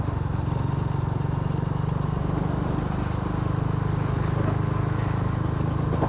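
Motorcycle engine running steadily while riding, with a fast, even pulsing beat.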